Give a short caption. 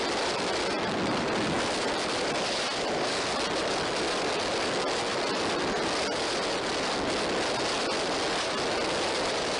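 Sport motorcycle riding at steady speed: a loud, even rush of wind on the microphone mixed with engine and road noise.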